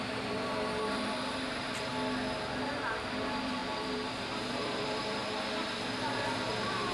Hühnermarkt, Frankfurt am Main, Deutschland - 14th of August 2018 Teil 4
Walk through rather silent pathways, talk about the opening and that many yards will be closed then, a guide is talking about the new 'old town' as disneyland and the inhabitants of the city. Talking about the Hühnermarkt and Friedrich Stolze who reminds of Marx - another guide is talking about the Goethe-Haus, that is not original in a double sense and about Struwelpeter, the upcoming museum that reminds of this figure, that is 'coming back' to the 'old town', bells are tolling. Binaural recording.